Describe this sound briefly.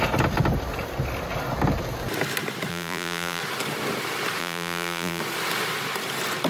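Hands working cables behind a car's plastic dashboard: irregular rustling, scraping and light knocks of wire and trim panels, with busier bursts of handling.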